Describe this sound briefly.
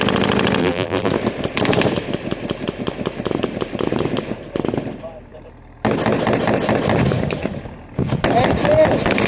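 Close, loud automatic gunfire in long, rapid bursts. The bursts are split by short pauses.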